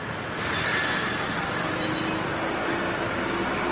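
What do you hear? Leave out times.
Road traffic, with a heavy tanker truck passing close by.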